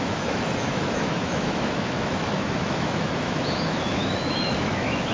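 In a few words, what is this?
ambient noise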